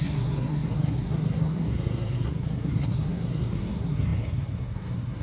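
Outdoor ambience: a steady low hum under short, high chirps every second or two, with a couple of brief downward-sliding calls and a few faint clicks.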